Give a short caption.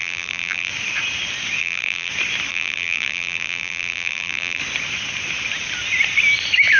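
Robin-chats singing in bouts of rich, rapid, sliding whistled phrases.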